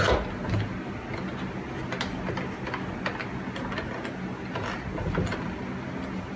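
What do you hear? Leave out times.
Cordless drill driving a screw through a pine crossbar into a metal rod, with clicks and knocks of the wood and plastic tub being handled.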